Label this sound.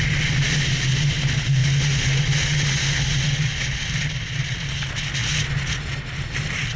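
car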